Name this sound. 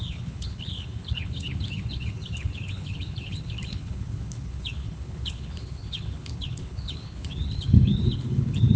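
animal chirps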